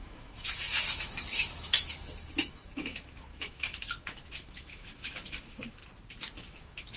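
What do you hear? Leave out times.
Small Nerds candy box being handled: faint scattered clicks and rattles of the tiny candies.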